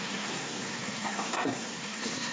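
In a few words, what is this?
screwdriver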